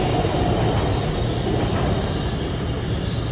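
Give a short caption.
New York City subway train running out of the station, its noise slowly fading.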